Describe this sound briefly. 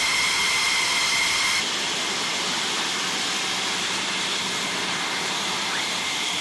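F-16 fighter jet engines running on the flight line: a steady high whine over a broad rush of jet noise, changing in character at several abrupt cuts.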